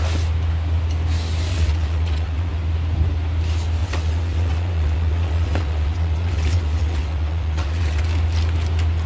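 Steady low hum throughout, with scattered light clicks and rustles as the mixer grinder's motor base is handled and turned over.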